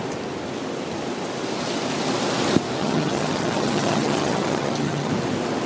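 Wind blowing outdoors: a steady rushing hiss that swells and changes abruptly just under two and a half seconds in.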